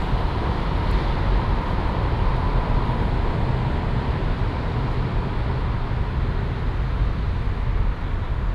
舊社公園, Beitun Dist., Taichung City - Walking in the park
Walking in the park, Traffic sound, Site construction sound, Bird call, Binaural recordings, Sony PCM D100+ Soundman OKM II
Beitun District, Taichung City, Taiwan, 1 November 2017, ~15:00